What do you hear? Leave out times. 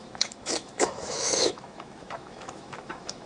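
Close-miked eating sounds: a person chewing thick noodles in chili oil, with soft wet mouth clicks throughout.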